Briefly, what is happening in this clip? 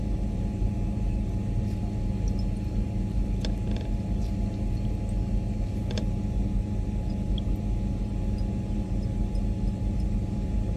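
Steady low room rumble with a faint constant hum, with a few light clicks and taps of glassware as a glass Erlenmeyer flask is swirled under a burette.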